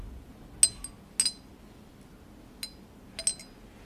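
Metal spoons and forks clinking against ceramic plates in a few sharp, ringing chinks: one about a second in, another half a second later, then a quick pair near the end. A brief low rumble comes in at the very start.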